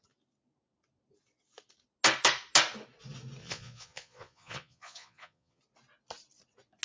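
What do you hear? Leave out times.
Handling noise from trading-card packaging.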